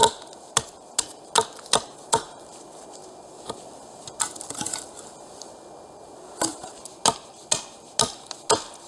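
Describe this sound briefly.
Hatchet chopping into a fallen log.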